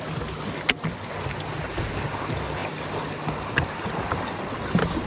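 Small waves lapping against a bass boat's hull with wind noise, and a sharp click about a second in.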